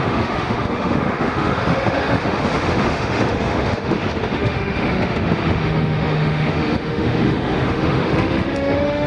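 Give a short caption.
2006 Triumph Daytona 675's inline three-cylinder engine running hard at track speed, heard from on board under heavy wind rush over the microphone.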